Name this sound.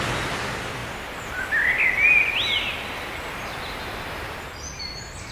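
stream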